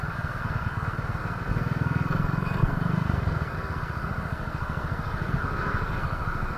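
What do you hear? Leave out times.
Small motor scooter's engine running at low speed, its pitch rising and falling with the throttle.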